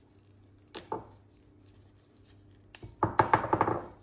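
A knock about half a second in, then a quick run of knocks and clatter, from kitchen items being handled on the counter.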